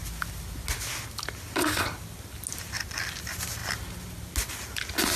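A few faint clicks and rustles of small hand-handling noise, the loudest about two seconds in, over a steady low hum.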